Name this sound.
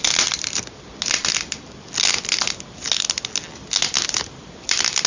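slime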